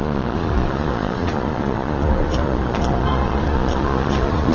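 City traffic rumble as a bus approaches, with a scatter of sharp camera shutter clicks from rapid-fire shooting. A loud hiss starts suddenly just before the end.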